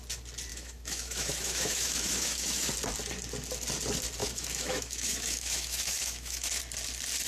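Clear plastic wrapping crinkling and rustling as a boxed wax warmer is pulled out and unwrapped. The rustling starts about half a second in and keeps on, full of small crackles.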